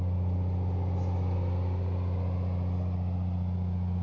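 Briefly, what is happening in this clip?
Passenger cars of a diesel-hauled excursion train rolling slowly past, over a steady, deep diesel engine drone that holds one pitch throughout.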